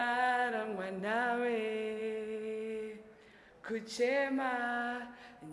African Collection, National Gallery, Harare, Zimbabwe - Blackheat sings in the African Collection...
Nancy Mukondyo aka Blackheat DeShanti recites a poem in the African Collection of the National Gallery of Zimbabwe Harare. She walks and dances around the display while reciting…
Blackheat DeShanti is a Harare performance poet often also presenting her work with her band.
16 October 2012